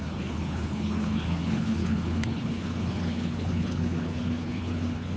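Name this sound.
car engine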